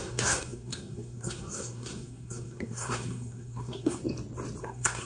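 Mouth sounds of eating hot Cheetos–crusted frog legs: crunchy bites and chewing, heard as irregular short crackles.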